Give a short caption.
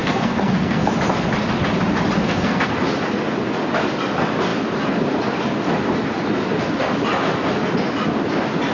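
Steam-hauled passenger train running along the line, heard from a carriage window.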